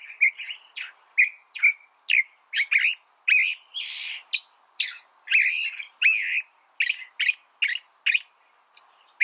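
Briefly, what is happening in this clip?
California thrasher singing.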